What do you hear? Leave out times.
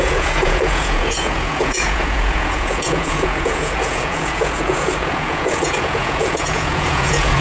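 A steel spoon stirring thick millet porridge in a stainless steel pot, clinking and scraping against the pot's sides in many small irregular taps. A short break in the sound.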